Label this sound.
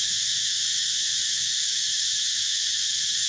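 insects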